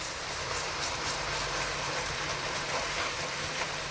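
Frying pan of chicken breast hissing and bubbling hard just after pasta water is poured in to deglaze it: a steady sizzle with faint crackles over a low steady hum.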